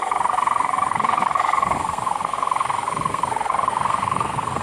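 Kite hummer (a 4-metre sendaren bow) on a flying gapangan kite, droning continuously in the wind: a steady, finely fluttering buzz-hum.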